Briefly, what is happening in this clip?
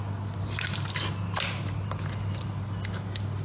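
A hand smearing and pressing thick, wet masala paste onto king fish steaks in a bowl: soft squelching and smearing with a few sharp clicks. A steady low hum runs underneath.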